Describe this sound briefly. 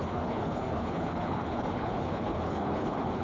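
CASA CN-235 transport passing overhead.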